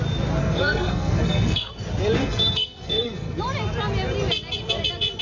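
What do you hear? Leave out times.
People talking on a crowded, busy street.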